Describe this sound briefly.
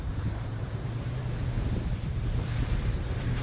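Toyota LandCruiser HJ75's diesel engine drone growing louder as the ute drives up and past through shallow floodwater.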